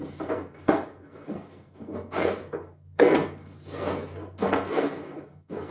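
A string of short knocks, scrapes and clatters, roughly one a second, as things are handled and set down in a workshop, over a faint steady low hum.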